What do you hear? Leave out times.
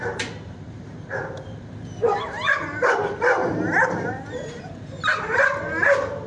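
Dogs barking and yipping in a shelter kennel.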